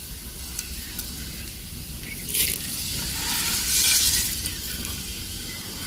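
Soaked urad and chana dal turned over by hand in a shallow clay dish: a faint wet rustle of the lentils, with two short louder swishes about two and a half and four seconds in.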